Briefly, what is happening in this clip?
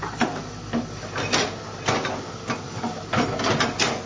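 Hitachi hydraulic crawler excavator running steadily under load while its toothed steel bucket digs into the earth bank. Frequent irregular knocks and scrapes of the bucket and soil clods sound over the engine's steady hum.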